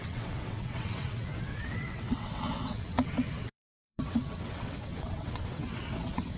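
Tropical forest ambience: a steady high insect drone with short rising chirps every couple of seconds over a low rumble. The sound cuts out to complete silence for about half a second midway.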